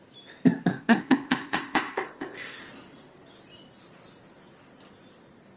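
A quick run of about nine sharp mechanical clicks, roughly five a second, from working the controls of a vintage Fujica fixed-lens rangefinder camera, followed by a brief hiss.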